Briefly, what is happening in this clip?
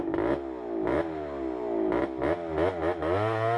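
Dirt bike engines running at low revs on a rocky trail climb.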